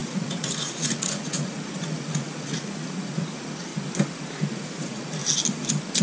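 Light metallic clicks and clinks of tools and engine parts being handled on a motorcycle cylinder head during camshaft installation, in small clusters about half a second in and again near the end.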